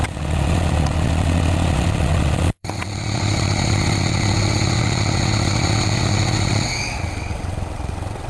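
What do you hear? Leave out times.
Dv12 diesel locomotive's SACM MGO V16 engine running at a steady idle, in three clips cut together with brief silent breaks.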